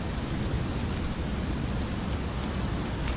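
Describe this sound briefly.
Heavy rain falling steadily, with scattered sharp drop ticks.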